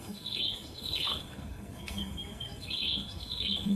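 A bird calling in short, high chirping notes, two quick pairs about two seconds apart, with a single sharp click between them.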